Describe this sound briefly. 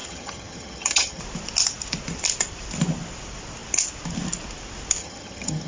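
Dry bar soap shavings and small soap pieces crushed and snapped between fingers.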